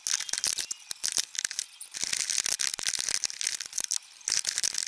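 Eyeshadow palettes handled and slid into a drawer: many small, irregular clicks and taps of palette cases knocking together, with light scraping as they slide against each other.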